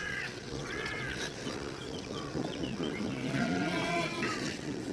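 Sheep in a flock of ewes and lambs bleating as they are driven along by a herding dog: three separate bleats, the longest about four seconds in.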